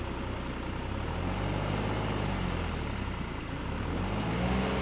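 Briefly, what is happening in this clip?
Diesel engines of a farm tractor and a motorhome running under load as the tractor tows the motorhome out of soft mud.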